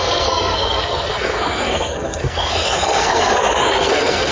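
Arrma Typhon 6S RC buggy driving across grass, its brushless motor and drivetrain whining, swelling loudest about three and a half seconds in.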